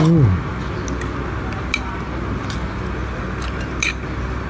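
Metal utensils clinking against cookware: two sharp clinks about two seconds apart over a faint steady hiss.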